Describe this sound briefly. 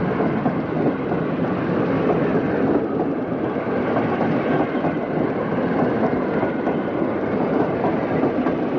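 Steam locomotive hauling a passenger train out of a station, a loud, steady running sound that carries on without a break.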